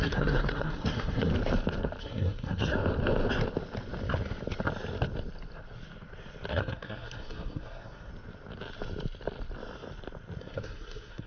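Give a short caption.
Shallow surf washing and splashing around a stand-up paddleboard as it is pushed off and paddled out, with paddle strokes in the water and wind buffeting the microphone.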